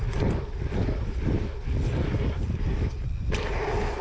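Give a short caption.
Dirt jump bike's tyres rolling fast over an asphalt pump track, with a heavy low rumble of wind on the camera microphone and a steady hum underneath. The stiff hardtail frame gives off small irregular knocks and rattles as it goes over the rollers.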